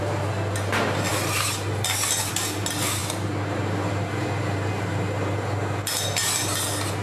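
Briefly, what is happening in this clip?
Metal spatulas scraping and tapping on a teppanyaki steel griddle as fried rice is chopped and turned.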